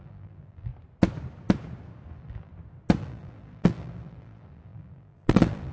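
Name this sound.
fireworks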